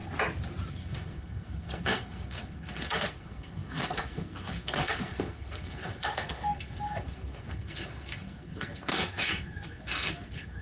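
A cardboard shipping box being handled and opened by hand: scattered rustles, crinkles and light knocks of cardboard flaps and packing, with one sharper knock about nine seconds in.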